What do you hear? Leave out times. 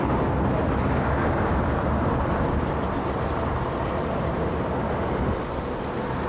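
Large four-engine high-wing transport aircraft passing low on landing approach.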